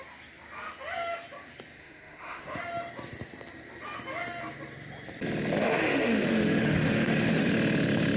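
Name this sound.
chainsaw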